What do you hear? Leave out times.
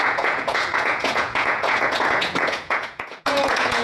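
A small group applauding, a dense patter of hand claps.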